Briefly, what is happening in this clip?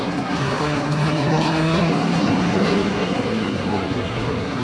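Street traffic noise with a car passing on the road alongside.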